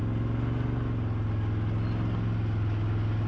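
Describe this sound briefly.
Can-Am Maverick side-by-side's engine running as it drives along a dirt trail.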